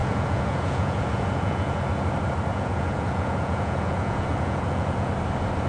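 Diesel train engine running steadily, a low even drone with no change in pitch or level.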